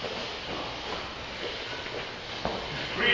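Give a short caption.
Workout sounds in a gym: people moving with weight plates, a raised voice.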